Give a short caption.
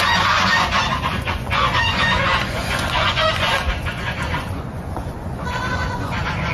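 Farm fowl calling again and again in the background.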